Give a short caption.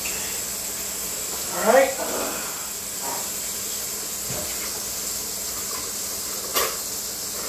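Food frying in skillets, a steady faint sizzle.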